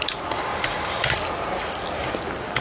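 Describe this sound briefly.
Fingers mixing rice with wet curry on a stainless steel plate: wet squishing with many irregular sharp clicks of fingers against the metal.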